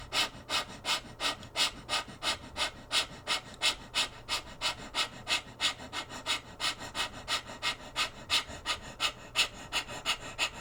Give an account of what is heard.
Sound effects > Human sounds and actions
HMNBrth-Blue Snowball Microphone Panting, Medium Nicholas Judy TDC
Blue-brand, Blue-Snowball, breath, human, medium, pant